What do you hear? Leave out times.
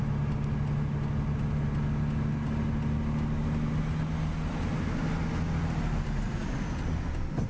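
Mitsubishi Fuso truck's diesel engine running under way, heard from inside the cab.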